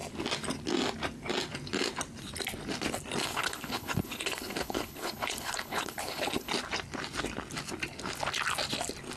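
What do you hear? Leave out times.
Close-miked eating: irregular chewing, crunching and mouth sounds, with a knife and fork tapping and scraping on a wooden board.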